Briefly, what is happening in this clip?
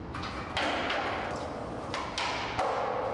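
Skateboard wheels rolling over concrete with a steady rumble.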